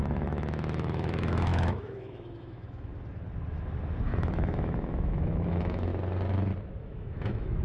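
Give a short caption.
Scania 4-series truck's diesel engine revved hard and very loud in repeated bursts as the tractor unit pulls away and drives past.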